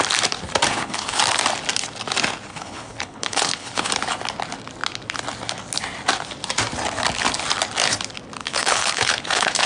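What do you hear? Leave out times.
Plastic pouches of hair-removal wax beads crinkling and rustling in irregular bursts as hands lift and handle them inside a cardboard box.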